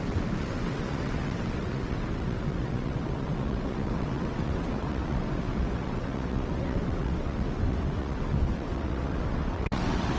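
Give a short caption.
Steady roar of a large waterfall.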